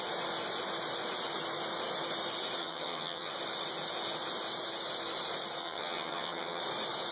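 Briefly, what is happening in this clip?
Steady rushing hiss of a glassblower's hand torch flame preheating a ring seal on a glass tube, with a glass lathe spinning the tube and a steady low hum underneath.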